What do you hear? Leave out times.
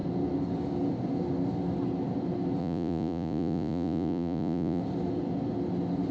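Steady hum of an electric train standing at a platform, heard from inside the driver's cab.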